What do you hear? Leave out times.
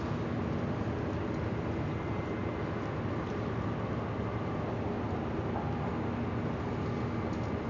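Steady low drone of ship diesel engines: a constant rumbling hum with a few faint ticks.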